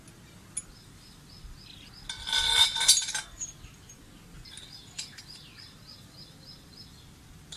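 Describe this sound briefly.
Chrome-plated metal fittings and a threaded bolt clinking and rattling against a steel pipe as they are handled and fitted on. The clinks come in three clusters.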